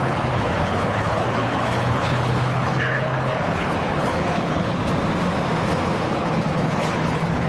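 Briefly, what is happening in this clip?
Steady rumble of road traffic and idling vehicle engines.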